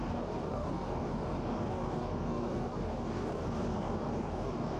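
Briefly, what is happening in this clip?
A Japan Coast Guard patrol vessel under way.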